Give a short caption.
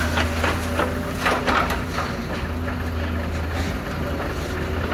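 Doosan excavator's diesel engine running steadily while it digs and loads rock, its note rising and falling as the hydraulics take load. Occasional clanks and knocks of rock and bucket.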